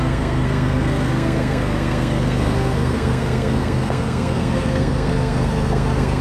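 Husqvarna YTH22V46 lawn tractor's Briggs & Stratton V-twin engine running at a steady speed as the tractor is driven down a loading ramp and away.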